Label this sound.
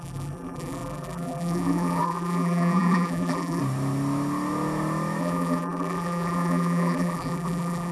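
car engine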